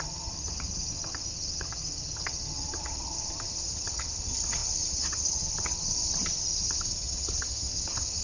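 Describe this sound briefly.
A chorus of cicadas.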